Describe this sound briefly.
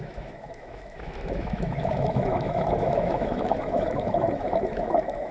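Scuba diver breathing through a regulator underwater.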